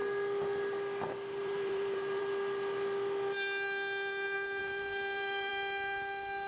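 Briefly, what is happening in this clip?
Table-mounted router spinning a 3/8-inch roundover bit, a steady high whine, while a plywood panel's edges are fed past the bit to round them over.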